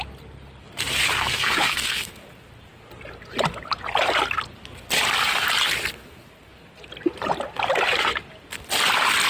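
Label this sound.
water splashing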